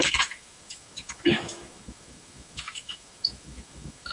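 A quick run of computer keyboard keystrokes, typing a layer name, then a single click a little later and a few faint scattered ticks.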